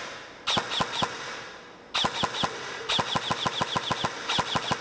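Dytac LVOA M4 SBR airsoft electric gun (AEG) firing: a single shot at the start, then four bursts of rapid semi- or full-auto shots, the longest lasting about a second, each shot a sharp mechanical crack from the gearbox.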